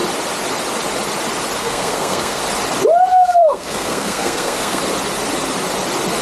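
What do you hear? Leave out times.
Steady rush of a waterfall and its stream.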